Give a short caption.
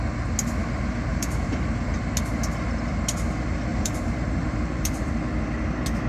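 Diesel locomotive engine running with a steady low rumble as the unit moves slowly past.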